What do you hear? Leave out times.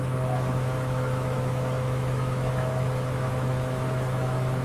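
Steady low electrical hum with faint higher tones over a constant hiss, unchanging throughout.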